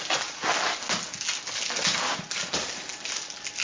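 Plastic stretch wrap around a cardboard box being cut open with a blade and scissors: irregular crinkling and rustling with sharp cracks.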